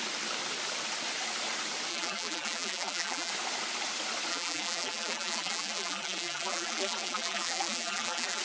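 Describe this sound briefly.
Small waterfall and stream.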